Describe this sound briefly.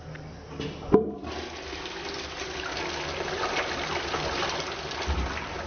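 Twyford Sola wall-hung rimless toilet flushing from its concealed cistern.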